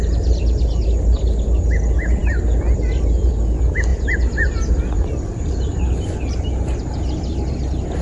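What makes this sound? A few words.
bird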